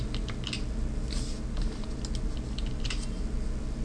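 A few faint, scattered computer keyboard clicks over a steady low hum.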